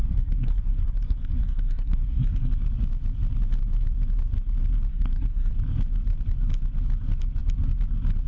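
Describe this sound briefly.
Steady low rumble of a vehicle travelling on a dirt road, wind buffeting the microphone and tyre noise on the gravel, with faint ticks of grit throughout.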